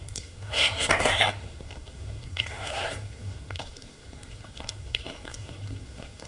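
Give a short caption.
Close-miked eating of khichdi by hand.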